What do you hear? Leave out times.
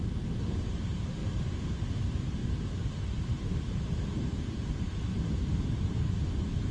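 Steady low rumble of wind buffeting the camera's microphone, wavering in strength with no distinct events.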